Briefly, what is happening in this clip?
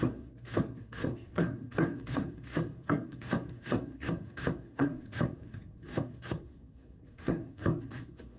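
Chef's knife slicing a red onion on a plastic cutting board.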